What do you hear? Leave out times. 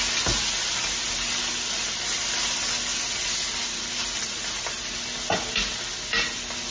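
Strips of meat sizzling steadily as they sauté in a ceramic-coated frying pan.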